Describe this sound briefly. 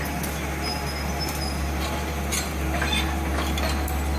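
Excavator diesel engine running steadily while its hydraulics hold a heavy cast concrete panel on the lifting chain.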